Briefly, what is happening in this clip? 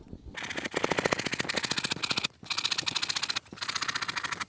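Hand saw cutting through a thin plywood panel with fast back-and-forth strokes, the teeth rasping.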